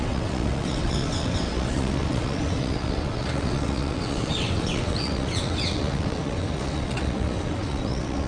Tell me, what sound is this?
Soundscapes > Urban
Roma Rooftop EarlyMorning june2025 3
Early morning (6.30AM) on the rooftop of the Swiss Institute, Roma, june 2025. Many birds : seagulls, swifts and parrots. Movements of the crane in the nearby construction site. General rumble of the city, distant traffic. Sur le toit de l'Istituto Svizzero de Rome le matin (6h30), juin 2025. Une population d'oiseaux : mouettes, martinets, perruches. Les mouvements d'une grue, sur le site d'un chantier tout proche. Bruit de fond de la ville et trafic distant.
cityscape, parakeet, morning, field-recording, Italie, birds, swift, istituto-svizzero, italia, ambiance, construction, Roma, rooftop, seagull, crane, parrot, crows